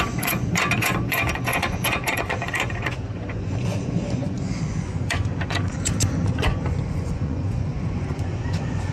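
Sharp metallic clicks and clinks of a socket and torque wrench being handled and fitted onto a socket held in a bench vise: a quick irregular run for the first three seconds, then a few single clicks about five to seven seconds in.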